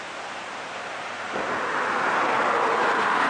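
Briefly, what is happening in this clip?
Cars passing by on a road.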